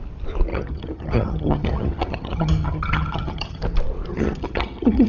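Close-miked chewing and mouth smacks of someone eating cooked sea snail (conch) meat, with scattered sharp clicks as the shells are handled.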